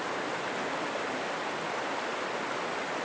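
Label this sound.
stream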